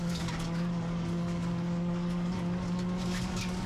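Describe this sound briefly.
Proton Neo rally car's engine heard from inside the cabin, pulling hard at a nearly steady pitch on a gravel straight. Loose gravel and stones tick and rattle against the car's underside throughout.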